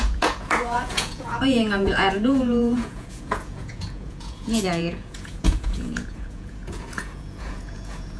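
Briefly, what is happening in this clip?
Water being poured into a pot for boiling, with clatter and knocks of kitchenware being handled, amid low voices.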